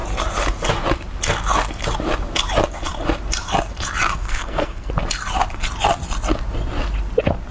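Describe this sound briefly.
Close-miked biting and chewing of a crunchy, purple granule-coated food.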